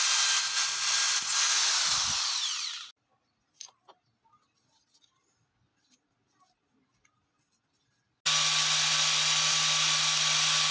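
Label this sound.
electric drill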